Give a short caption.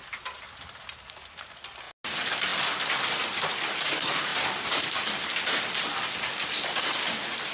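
Hail falling: scattered hailstones tick on a backyard trampoline's mat and the ground over a steady patter.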